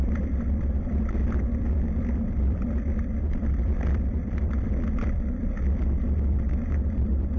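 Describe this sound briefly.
Wind rumbling on a bicycle-mounted action camera's microphone while riding: a steady, loud, deep buffeting with no letup.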